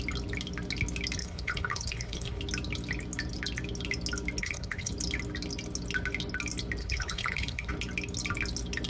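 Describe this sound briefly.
Water trickling and dripping into an aquarium: a dense, unbroken patter of small drips, with a faint steady hum underneath.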